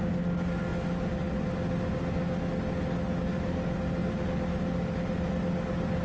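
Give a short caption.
Class 165 diesel multiple unit heard from inside the carriage: the underfloor diesel engine runs at a steady note over wheel and track rumble.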